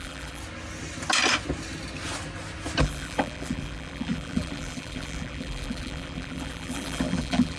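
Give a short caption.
Thin wooden spindle strips handled on a workbench: scattered light clicks and knocks of wood on wood and on the bench.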